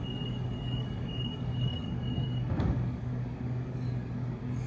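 Sydney Trains double-deck electric train standing at the platform, its onboard equipment giving a steady low hum. A thin high whine stops about two and a half seconds in, followed by a single short click.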